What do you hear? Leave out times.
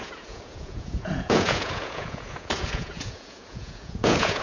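A 25-shot compact firework cake firing shot after shot.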